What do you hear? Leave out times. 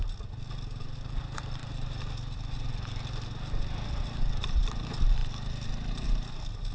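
Engine of a two-wheel-drive (2x2) off-road motorcycle running as it rides over a rough field track, with scattered low thumps.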